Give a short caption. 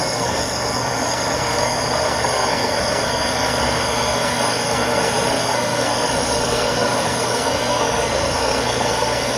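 Handheld gas torch burning with a steady rushing noise as it dries a clay lid turning on a pottery wheel, with a low steady hum from the running wheel.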